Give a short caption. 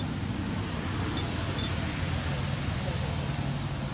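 Steady outdoor background noise with a low hum, like distant traffic, and faint far-off voices, broken by a few short high chirps.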